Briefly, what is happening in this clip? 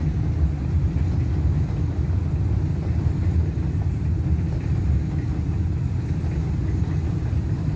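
Long freight train of container flat wagons rolling past close by: a steady, loud low rumble of wheels on the rails.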